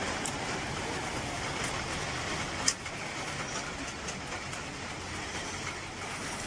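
Steady outdoor background noise with no clear single source, and a sharp click about two and a half seconds in.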